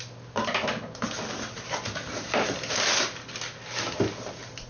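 A small cardboard box being opened by hand: its flaps scraped and rustled in short scratchy bouts, loudest about two and a half seconds in.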